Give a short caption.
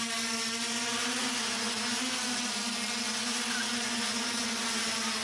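Multirotor drone flying overhead.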